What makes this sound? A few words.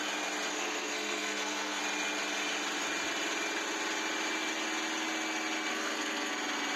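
washing machine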